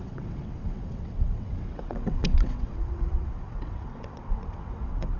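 Scattered small clicks and snaps of hands crimping and fitting metal pins into plastic solar-panel wire connectors, the sharpest about two and a half seconds in, over a low rumble.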